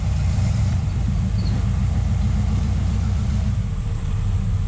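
Off-road Jeep's engine rumbling steadily at low revs while crawling under load over logs.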